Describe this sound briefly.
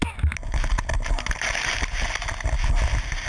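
Wind buffeting the microphone of a head-mounted action camera, with skis scraping over packed snow during a fast downhill run.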